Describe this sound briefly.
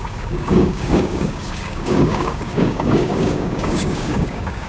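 Car interior while driving slowly over a rutted, snow- and slush-covered lane: a steady low rumble of engine and tyres.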